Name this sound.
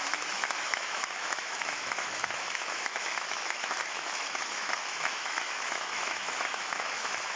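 audience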